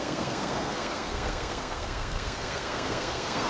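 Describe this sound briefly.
Ocean surf.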